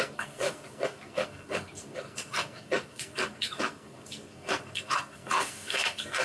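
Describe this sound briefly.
Close-miked chewing.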